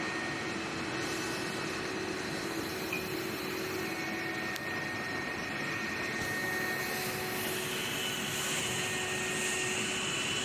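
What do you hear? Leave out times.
Bottling-line machinery and tabletop chain conveyors running: a steady mechanical din with a few constant hums.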